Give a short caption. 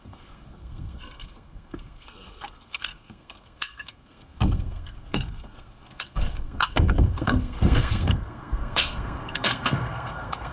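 Irregular metallic clicks and taps of a screw and hand-held Phillips screwdriver being worked into a metal ceiling fan box bracket, with low bumps and rustling of handling between the clicks.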